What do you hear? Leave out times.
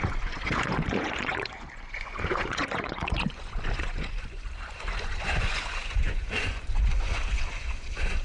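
Water splashing and churning around a GoPro as a swimmer strokes hard through the surface.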